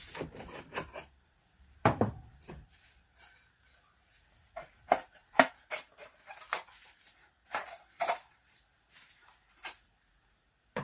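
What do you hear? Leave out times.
Parts of an old pressure gauge being handled on a workbench: scattered knocks and clinks of cast iron and sheet steel.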